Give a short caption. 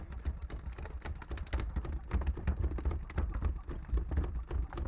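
Kubota single-cylinder diesel boat engine running close by.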